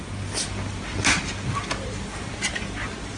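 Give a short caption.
Plastic card sleeves being handled as trading cards are slid into them: scattered small clicks and rustles.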